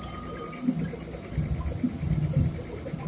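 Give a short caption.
Food chopper running with its blade chopping a raw chicken and vegetable mince.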